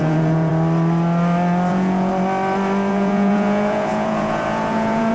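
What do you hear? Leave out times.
Rally car's engine heard from inside the cockpit under acceleration.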